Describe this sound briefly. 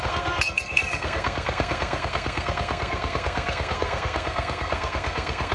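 Small tractor's diesel engine starting.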